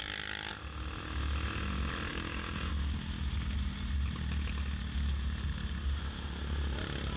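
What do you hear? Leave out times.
Motorcycle running at steady cruising speed, with a continuous low rumble of engine and wind buffeting the microphone.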